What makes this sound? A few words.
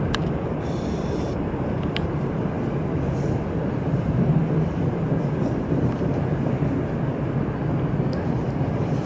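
vehicle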